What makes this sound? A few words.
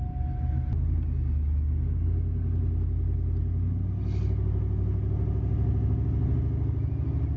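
truck engine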